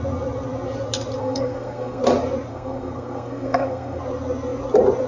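A few sharp metal clicks and clinks from a ratchet, extension and spark plug socket at a spark plug well, over a steady background hum. The loudest clicks come about two seconds in and near the end.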